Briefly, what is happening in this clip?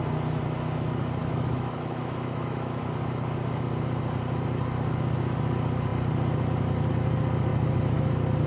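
Steady hum of a vehicle's engine and road noise while driving.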